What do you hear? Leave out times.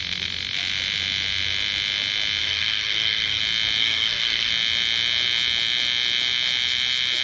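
Male bear cicada (kumazemi, Cryptotympana facialis) calling at close range.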